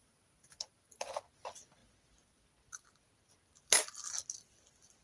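Metal fork clinking and scraping against a plate of chips and fried chicken, in a handful of short, separate clinks; the loudest comes a little past three and a half seconds in.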